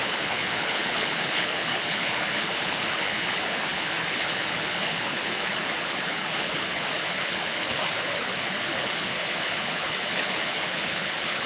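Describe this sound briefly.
Steady rain falling, a continuous even hiss that does not let up.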